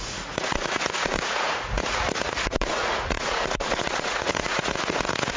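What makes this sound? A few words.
firecracker string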